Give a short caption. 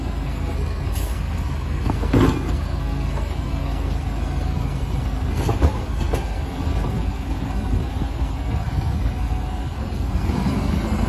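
Rear-loading garbage truck running at the kerb while its rear bin lifter tips wheelie bins, with a couple of sharp clunks early on from plastic bins against the lifter.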